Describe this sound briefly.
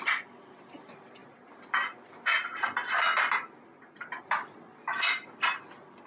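Zinc-coated steel stand bars clanking and rattling as they are slotted into the metal leg fixtures.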